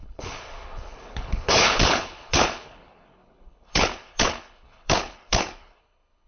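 Six .45 ACP shots from a 1911 pistol, fired in three quick pairs with short echoing tails after each crack.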